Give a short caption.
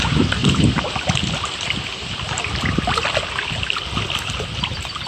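Open-air ambience at the water's edge: wind gusting on the microphone over light water sounds and a steady high background chirring.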